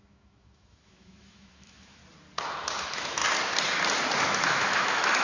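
The last traces of a held chord from a male vocal quartet fade away, then an audience breaks into applause about halfway through, growing louder a second later.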